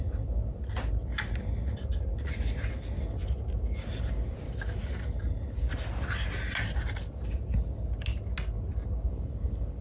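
Hard plastic casing of a Milwaukee L4 CLL laser level being handled: rubbing and scraping of plastic with a few sharp clicks, the loudest about six seconds in.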